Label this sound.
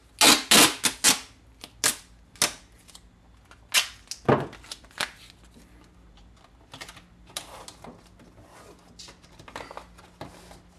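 duct tape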